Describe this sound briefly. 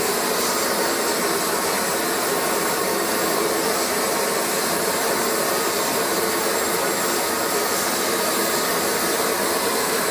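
Home-built KJ66 model gas turbine (jet engine) running.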